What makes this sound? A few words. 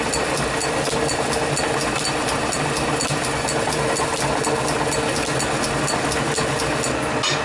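lathe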